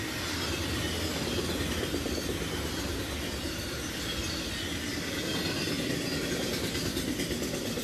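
Florida East Coast Railway intermodal freight cars loaded with highway trailers rolling past, their steel wheels on the rails making a steady, even noise.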